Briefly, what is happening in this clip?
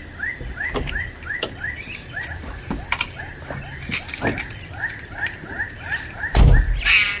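The Caterpillar 305.5E2 mini excavator's diesel engine idles with a steady low hum.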